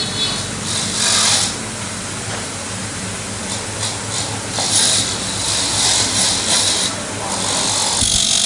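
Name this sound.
power tool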